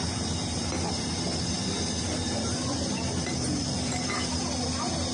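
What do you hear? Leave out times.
New steel cylinder sleeves for a tractor engine block being unwrapped from plastic bags and set down on a concrete floor: plastic crinkling and a few sharp metallic clinks, over a steady low hum.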